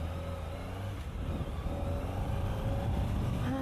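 Sport motorcycle engine pulling away and accelerating, growing gradually louder.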